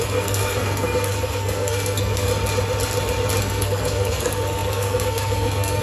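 Steady hum of workshop machinery running, with faint metallic clicks and scrapes as a chuck key tightens the jaws of a lathe's four-jaw chuck on a cast-iron hub.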